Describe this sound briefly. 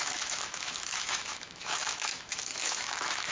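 Diamond-painting canvas sheet crinkling as it is handled and rolled up, in irregular bursts.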